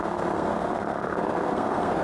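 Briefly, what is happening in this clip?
MD 902 Explorer helicopter, a twin-turbine NOTAR design with no tail rotor, flying past: a steady drone from the engines and main rotor that slowly grows louder.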